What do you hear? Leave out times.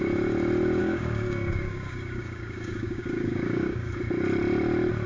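Dirt bike engine running under a changing throttle, revving up and easing off repeatedly.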